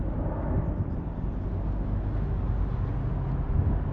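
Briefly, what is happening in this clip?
Steady outdoor background noise: wind on the microphone and a low traffic-like rumble, with no clear single event.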